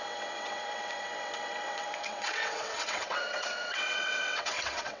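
Canon Selphy CP1300 dye-sublimation photo printer at work, its feed motor whining in steady tones as it lays down the final clear overcoat layer. About three seconds in, the motor steps through a quick series of changing pitches as the print is moved out of the slot, and the printer goes quiet near the end.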